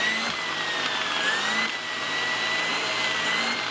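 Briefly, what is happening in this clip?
Vacuum cleaner running as its nozzle is pushed back and forth over a mattress and bedspread.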